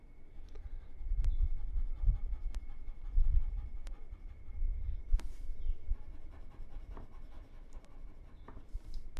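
Coloured pencil scratching on paper in quick back-and-forth shading strokes, with a few sharp ticks and a low rumble beneath. It is heaviest from about a second and a half to six seconds in.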